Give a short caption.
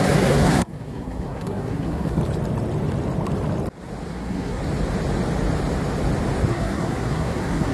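Fast mountain creek rushing over rocks in white-water rapids and cascades: a steady, loud rushing of water.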